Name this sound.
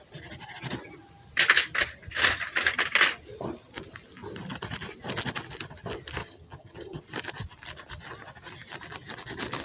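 coloured pencil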